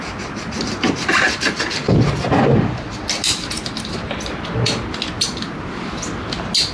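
Hands fitting a small rubber hose and its hose clamp in a car's engine bay: irregular light clicks and rubbing of rubber, metal and a small hand tool.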